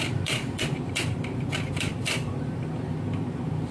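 A quick, irregular run of about seven sharp clicks in the first two seconds, then only a steady low hum.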